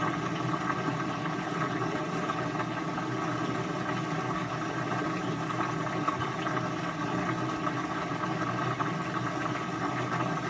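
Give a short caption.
A steady, unchanging machine hum with a whir, holding level throughout without rhythm or pitch change.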